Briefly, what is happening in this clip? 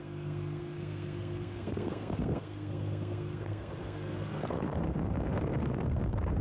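Motorcycle engine running at a steady pitch while riding through a road tunnel.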